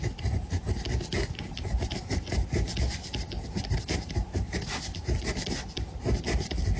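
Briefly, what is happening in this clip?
Pen nib writing Chinese characters on paper: an irregular, unbroken run of short scratching strokes as each character is formed.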